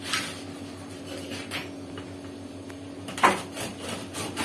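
A knife slicing through a crusty bread loaf on a cutting board: a few short scraping strokes and knocks, the loudest about three and a half seconds in, over a faint steady hum.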